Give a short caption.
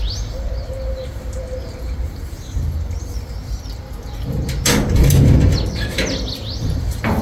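A cat humming while it eats dry food.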